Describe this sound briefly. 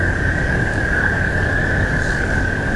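A chorus of toads trilling: long, steady trills overlapping without a break, the pitch stepping slightly as one caller takes over from another.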